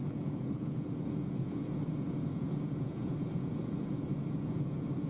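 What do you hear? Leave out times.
Steady cabin noise inside a Boeing 757-200 in flight on approach: an even, low engine and airflow drone heard through the fuselage, with no changes in pitch or level.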